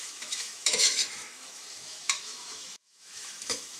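A metal spoon scrapes and knocks against the pressure cooker in uneven strokes, stirring onions, green chillies and ginger-garlic paste as they sizzle in hot coconut oil. The sound cuts out briefly about three seconds in.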